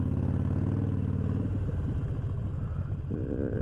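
Harley-Davidson Sportster XL1200's air-cooled V-twin with Vance & Hines pipes at low speed: a steady low-rev note for the first second and a half or so, then it breaks into an uneven, loping beat as the throttle is rolled off.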